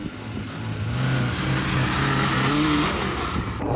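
An off-road 4x4's engine pulling up a dirt track, with tyre and gravel noise, growing louder as it nears. Just before the end it changes abruptly to a closer engine note that rises and then holds steady.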